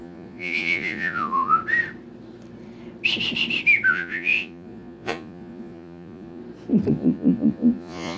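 A person whistling two short phrases a couple of seconds apart, each sliding down in pitch and back up. A single sharp click follows, then a quick run of low stuttering pulses near the end.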